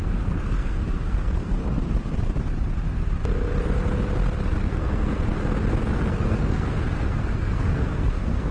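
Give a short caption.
Triumph Rocket 3's 2,500 cc three-cylinder engine running steadily at highway speed under a heavy rush of wind and road noise, with a faint engine note that shifts pitch a few times.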